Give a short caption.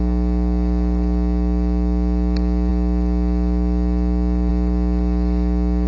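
Steady electrical mains hum with a stack of overtones, unchanging throughout, with a few faint clicks.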